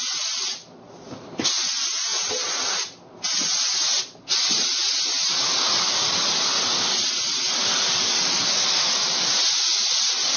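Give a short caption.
Binks Model 7 siphon-cup spray gun with a 1.8 mm fluid tip spraying single-stage acrylic urethane paint at about 25 psi: a loud, steady hiss of air and atomized paint.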